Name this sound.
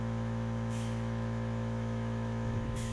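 grease pump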